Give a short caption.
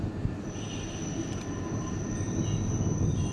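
Wheel squeal from a Rhaetian Railway Bernina line train, Allegra electric railcars with panoramic coaches, rounding a tight horseshoe curve.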